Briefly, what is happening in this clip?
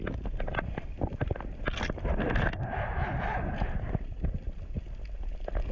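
Seawater sloshing and gurgling around an action camera's waterproof housing as it moves at and below the surface, with a steady low rumble and irregular splashy surges.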